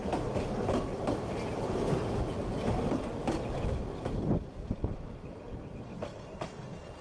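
Ffestiniog Railway narrow-gauge coaches rolling slowly past as the train pulls out, wheels clicking and knocking irregularly over the rail joints. The rumble fades from about halfway through as the last coach moves away.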